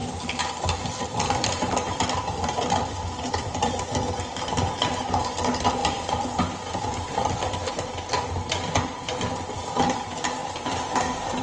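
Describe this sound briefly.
Hand-cranked plastic meat grinder being turned steadily, its auger crushing dried red chillies into flakes, a continuous rattling grind of many small cracks and clicks.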